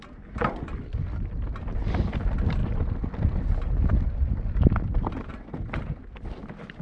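Mountain bike rattling and clattering over a rocky trail, with irregular knocks and a low wind rumble on the microphone. It gets louder about half a second in.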